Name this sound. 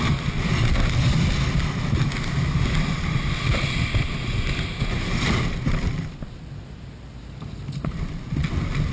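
kayak hull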